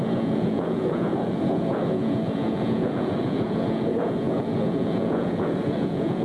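Live death/black metal band playing: a loud, unbroken wall of distorted guitars and fast drumming, dull and lacking treble in a low-fidelity recording.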